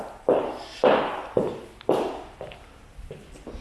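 Footsteps on a laminate wooden floor at a walking pace of about two steps a second, each step echoing briefly in a large empty room. The steps grow lighter in the second half.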